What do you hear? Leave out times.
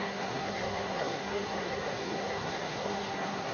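AEG Lavamat Protex L72475FL washing machine running a stage of its wash programme.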